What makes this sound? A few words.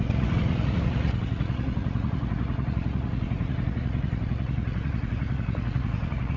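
engine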